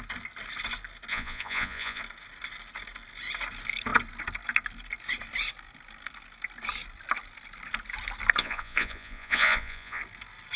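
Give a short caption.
Small water waves splashing and slapping against the hull of a Victoria radio-controlled sailboat under sail, heard close up from its deck, with irregular sharp slaps over a steady wash of water noise.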